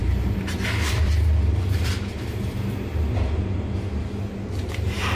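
A steady low rumble with a faint hum underneath, and a few brief rustles and crinkles of aluminium-foil bituminous tape being pressed and smoothed onto a metal pipe by hand.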